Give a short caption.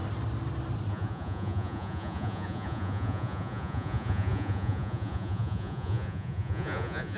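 Dirt-track open-wheel modified race car engine running loud and steady as the car circles the oval.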